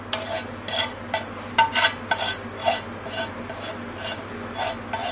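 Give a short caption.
Chopsticks scraping and clicking against a frying pan as saucy stir-fried fried tofu is pushed off into a bowl.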